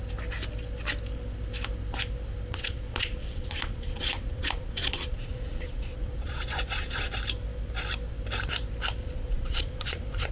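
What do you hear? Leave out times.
Scissors cutting cardboard: a run of sharp snips and clicks with stretches of rasping, scraping cuts.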